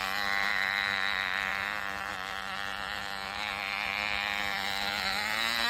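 The Cox Command Jeep's tiny two-stroke glow engine running at high speed with a steady, slightly wavering buzz. Its pitch climbs over the last second and a half as the engine speeds up.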